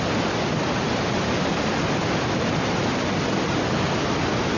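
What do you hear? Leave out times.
A steady, even hiss of noise that never changes, with no other sound standing out of it.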